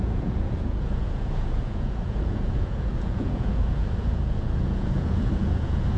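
Boat engine running steadily as a small ferry boat moves under way, a constant low rumble mixed with wind rushing over the microphone.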